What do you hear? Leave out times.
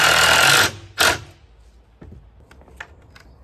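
Cordless drill driving screws through a metal bracket into a wooden frame.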